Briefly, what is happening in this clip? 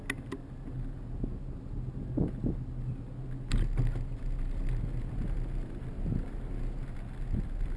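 Ride-along sound of a bicycle on city streets: a steady low rumble of tyres and road vibration, broken by a few sharp knocks from bumps.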